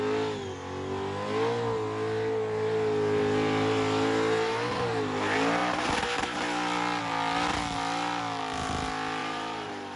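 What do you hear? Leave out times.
LS-swapped V8 burnout car held at high revs while its rear tyres spin in a burnout.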